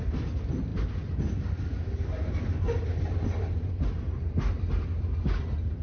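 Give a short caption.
Freight train rolling past: a steady low rumble of the cars with wheels clicking and knocking over the rail joints.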